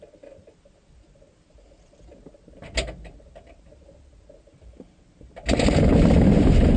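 Jodel D112's engine being hand-propped: a single knock about two and a half seconds in, then the engine catches about five and a half seconds in and runs loudly, heard from inside the cockpit.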